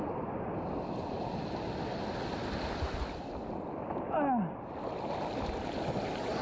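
Steady, loud wind rush on the microphone of a moving motorcycle. About four seconds in, a short sound falls in pitch.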